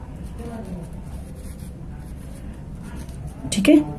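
Pen writing on paper, a faint uneven scratching as words are written out. A short burst of voice comes just before the end.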